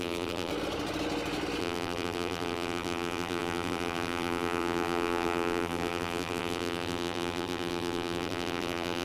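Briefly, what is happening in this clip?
Force 75 two-stroke outboard running out of the water on a flushing hose, idling steadily during a diagnostic test run.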